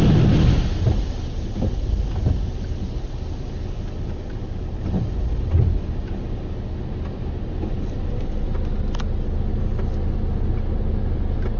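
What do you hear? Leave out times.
WaterWizard touchless car wash spraying water onto the car, heard from inside the car.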